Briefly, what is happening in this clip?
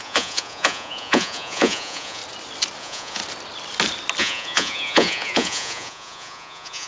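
Dry wood cracking and splintering.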